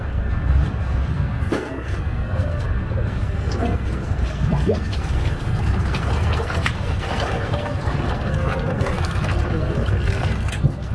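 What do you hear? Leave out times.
Cooking oil pouring in a thick stream from a large square metal tin into an empty deep fryer, splashing onto the fryer's heating tubes, over a steady low hum.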